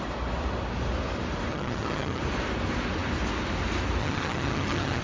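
Freight train of tank cars rolling past: a steady low rumble of wheels on rail, with no horn.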